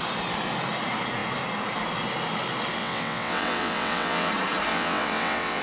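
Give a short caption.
Gas brazing torch hissing steadily as its blue flame heats the copper refrigerant pipe joints of a window air conditioner.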